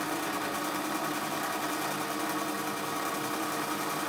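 Small metal lathe running steadily, its motor and collet-chuck spindle turning at speed with an even whine made of several tones.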